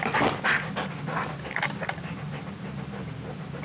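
A dog panting in quick short breaths for about the first second, then going quieter, with a couple of faint clicks about two seconds in.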